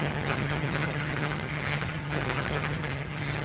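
Steady rumble of a vehicle driving along a road, engine and road noise heard from on board, with no clear changes.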